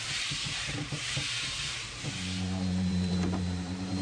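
A steady hiss with a few light clicks; about two seconds in, a machine motor starts up and runs with a steady low hum.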